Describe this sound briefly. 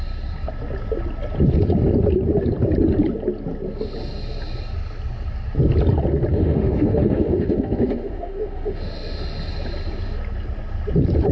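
A scuba diver breathing through a regulator, heard underwater.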